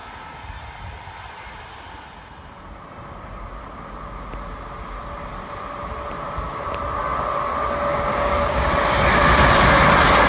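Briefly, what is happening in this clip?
An express train running past at speed.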